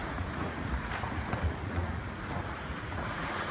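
Ice hockey play: skate blades scraping and carving on the ice in a steady hiss, with a few light clicks of sticks and puck.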